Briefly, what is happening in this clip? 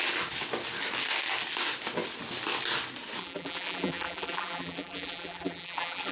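Black plastic parcel wrapping being torn open and pulled off a box by hand: continual crinkling and ripping with many irregular sharp crackles.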